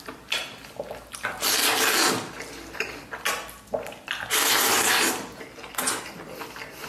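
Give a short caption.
Noodles slurped up with chopsticks from a stainless steel bowl.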